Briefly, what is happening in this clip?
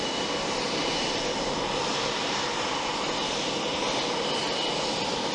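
MiG-29 Fulcrum's twin RD-33 turbofan engines running at low power as the jet taxis: a steady jet rush with a thin high whine that fades and returns.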